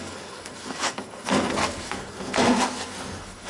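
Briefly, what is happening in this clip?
Rapid, irregular knocking and clattering from hands and tools working on a sewer pipe, in runs broken by short pauses, with a faint steady hum underneath.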